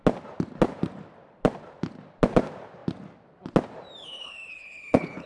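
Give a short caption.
Sky Unlimited SKB505 Super Show 5 fireworks firing: a rapid, irregular string of sharp bangs as shots launch and burst.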